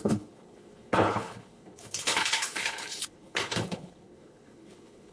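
Ice cubes knocked out of an ice cube tray clattering onto a metal baking tray. It comes in several bursts of knocking and rattling, the busiest and longest about one and a half to three seconds in.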